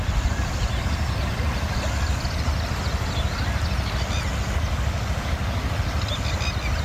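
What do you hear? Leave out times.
Open-air ambience.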